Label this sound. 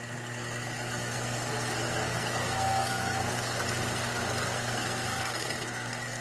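lathe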